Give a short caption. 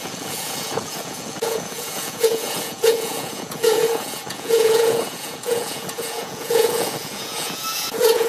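Turning tool cutting a spinning wooden cup on a wood lathe.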